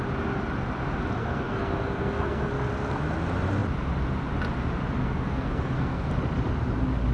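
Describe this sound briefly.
Road traffic on a wide multi-lane boulevard, cars passing steadily with a continuous roar and faint engine hums.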